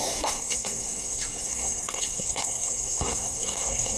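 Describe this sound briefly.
Steady high-pitched drone of forest insects, with scattered sharp clicks of a spoon against a plate and footsteps on dry leaf litter.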